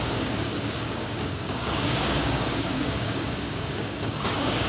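Concept2 rowing machine's air-resistance flywheel whooshing, swelling with each drive stroke about every two and a half seconds at a stroke rate of 24.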